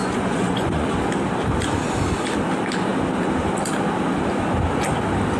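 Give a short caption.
Fingers mixing rice on a metal plate: a few light clinks and scrapes against the plate.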